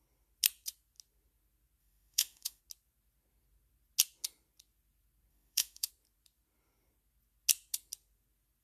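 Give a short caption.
American Lock dial combination padlock being worked by hand.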